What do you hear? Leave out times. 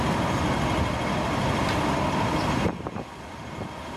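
Double-decker electric tram pulling away around the terminus loop.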